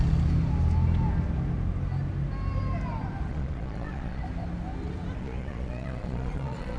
Carrera, Bogotá, Colombia - Parque La Araña, Venecia
It is a park in the Venecia neighborhood in the south of the city. A constant wind is evident. Car and motorcycle engines passing from time to time through the quietest part of the neighborhood. Constant dog barking. People running and whistles and shouts of young people who inhabit the neighborhood, maintaining a common slang within the area.